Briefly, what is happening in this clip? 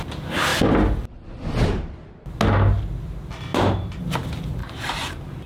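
Cardboard laptop box being opened and unpacked by hand: irregular thuds and knocks of cardboard on a tabletop, with scraping and rustling of the box and packing sleeve between them.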